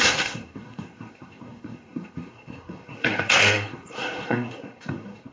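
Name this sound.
kitchen utensils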